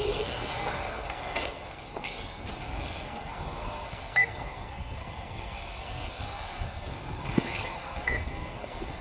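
1/8-scale electric RC buggies racing on a dirt track: electric motors whining, one rising as a car accelerates near the end, with a few knocks as the cars land or hit the track. Two short high beeps sound, one about halfway through and one near the end.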